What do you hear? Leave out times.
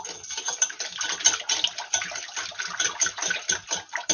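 Wire whisk beating a thin sugar, pastry-cream-powder and milk mixture in a stainless steel bowl: the tines clink and scrape rapidly against the metal.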